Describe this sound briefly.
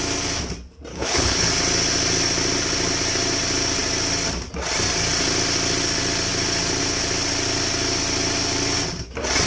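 Electric embroidery sewing machine running at speed, stitching over and over in one spot to build up a raised, padded petal filling.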